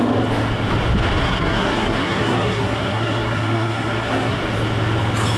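Steady low mechanical hum over a faint even background noise, the hum stopping abruptly just before the end.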